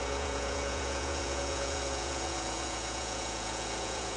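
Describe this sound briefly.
Diamond Laser Speedster XL wet band saw running steadily, its water-cooled diamond blade grinding through a cut-glass ashtray as it is fed by hand: a constant motor hum under an even grinding hiss.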